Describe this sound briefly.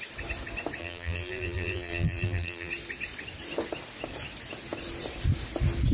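Insects chirping in quick repeated high pulses.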